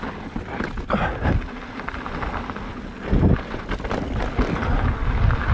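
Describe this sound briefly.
Mountain bike ridden over a rough trail: tyres on dirt and rock, the bike rattling with many sharp knocks over a low, steady rumble.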